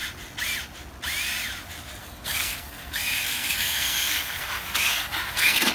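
Electric motor of a remote-control Monster Jam Megalodon toy truck whining in a run of short throttle bursts, each rising and falling in pitch, as it drives through snow. A louder, rougher burst comes about five and a half seconds in.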